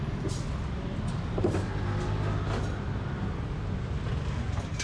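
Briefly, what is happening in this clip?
Steady rumble of city street traffic, with motor vehicles passing close by.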